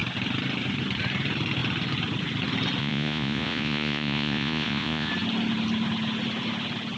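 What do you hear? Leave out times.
Street traffic heard from a moving bike in the rain: motorcycle and motor-tricycle engines running close by, over a steady noise of tyres on the wet road.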